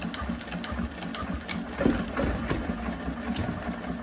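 1975 SABB single-cylinder marine diesel running on its first test run, a fast, even mechanical clatter of firing strokes with a heavier knock about two seconds in.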